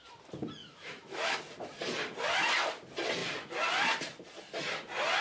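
Hand plane cutting shavings off the top edge of a wooden clinker plank, bevelling it for the lap of the next plank. The plane is a modified one, with a strip of wood glued down the centre of its sole and a chamfered blade. A few light strokes come first, then about four long strokes, each a scrape with a rising tone.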